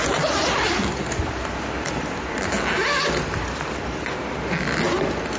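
The zipper of an Aristocrat Photon Strolly hard-shell suitcase being pulled open in three short rasping runs.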